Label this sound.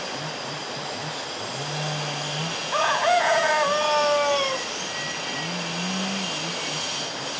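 rooster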